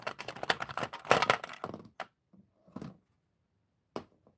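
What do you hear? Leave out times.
Small plastic toy figures clattering and clicking as a hand rummages through them in a plastic tray and sets them down.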